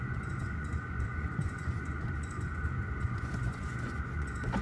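A steady background hum with a faint high whine at a fixed pitch, and a few light ticks of a glossy photo sheet being handled and bent by hand near the end.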